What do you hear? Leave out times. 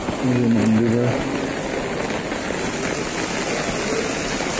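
Heavy rain falling steadily, heard from under an umbrella.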